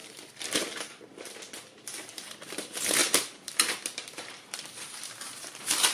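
Thin clear plastic wrapping crinkling and rustling as it is pulled off a bathroom scale, in irregular bursts.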